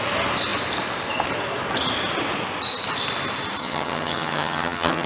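A basketball being dribbled on a hardwood gym floor, with a few sharper thuds, while sneakers squeak in short high chirps. Heard in a large gym.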